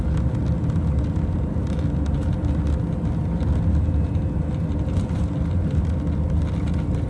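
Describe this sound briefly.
Airbus A319 jet engines at takeoff thrust heard from the cabin, a loud steady rumble with rattling and knocking from the wheels on the runway.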